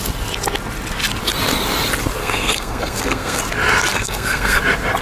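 Crispy fried chicken skin crackling and crunching as it is torn and chewed, a run of sharp crackles, with stifled laughter in the second half.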